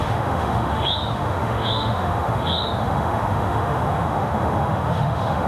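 A bird chirps three times, short upswept notes about a second apart, starting about a second in, over a steady low rushing background noise.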